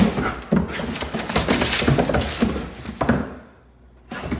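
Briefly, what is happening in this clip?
Two dogs, an adult and a puppy, play-wrestling on a tile floor.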